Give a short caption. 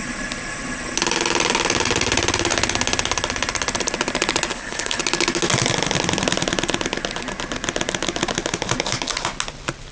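Fidget spinner spun on a glass tabletop with a fingertip.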